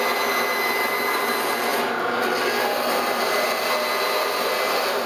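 Bandsaw with a 1/2-inch blade running and cutting through stacked cherry boards, a loud steady whir with a faint high whine. The cutting noise eases briefly twice, about two seconds in and near the end.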